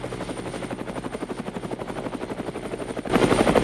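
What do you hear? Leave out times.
Helicopter rotor chopping in a fast, even pulse over a steady engine hum and a thin high whine.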